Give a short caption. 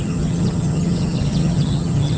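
Edited jungle-ruins ambience.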